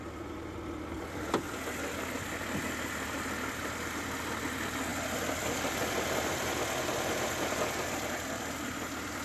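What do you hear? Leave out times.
VAZ-2107 Lada's 1.5-litre carbureted four-cylinder engine idling steadily while warming up after a cold start.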